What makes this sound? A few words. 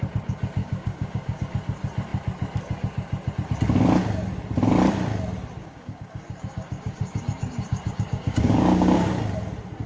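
scooter engine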